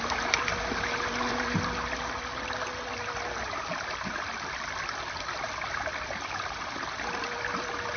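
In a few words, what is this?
bee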